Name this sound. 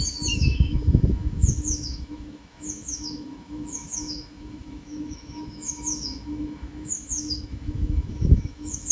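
songbird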